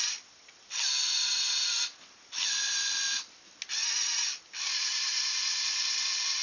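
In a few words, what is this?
toy motor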